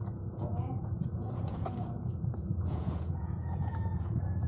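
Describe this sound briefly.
Clicks and light knocks of plastic side-mirror parts being handled, over a steady low hum, with a rooster crowing in the background.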